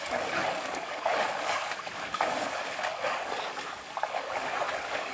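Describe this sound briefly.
Water splashing and sloshing as an African elephant wades in a shallow muddy waterhole and drinks with its trunk, with many small irregular splashes.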